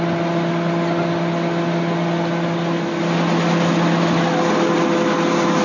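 Diesel passenger train standing at the platform with its engine running, a steady hum of several tones over a noisy bed. The noise grows louder about three seconds in.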